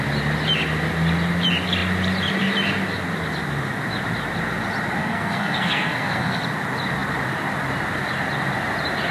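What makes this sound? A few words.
birds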